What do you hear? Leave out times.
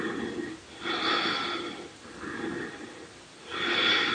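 A person breathing slowly and evenly while holding a core-strength position.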